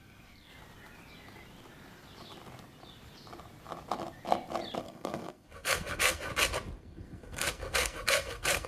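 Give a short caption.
Kitchen baking sounds.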